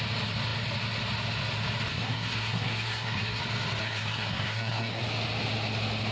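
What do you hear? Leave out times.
Sugarcane harvester at work with its cane-haulout tractor alongside: a steady low diesel drone under a continuous mechanical rush of the machinery.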